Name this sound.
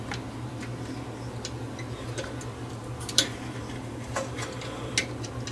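metal cover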